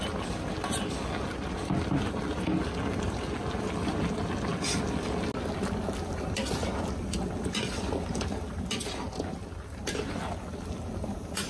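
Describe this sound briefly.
A pot of thick stew simmering and bubbling while a metal ladle stirs it, clinking and scraping against the stainless steel pot.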